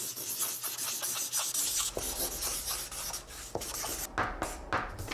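Felt-tip pen writing fast on a sheet of paper: a dense run of quick scratchy strokes, then a few louder, separate scrapes in the last couple of seconds.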